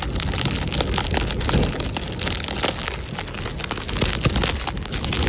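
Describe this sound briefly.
Wind and falling snow on the microphone in a snowstorm.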